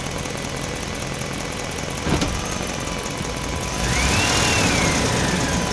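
Truck engine running at low speed as it moves around a parking area, with a sharp knock about two seconds in. From about three and a half seconds in it grows louder and a high squeal rises and then slowly falls.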